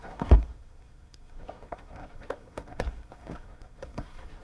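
Cardboard toy box handled on a tabletop: one thump about half a second in, a softer knock around three seconds, and light taps and rubbing of hands on the cardboard between them.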